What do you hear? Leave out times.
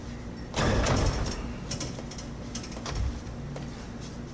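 A wrench working a transmission cooler line fitting: irregular metal clicks and knocks.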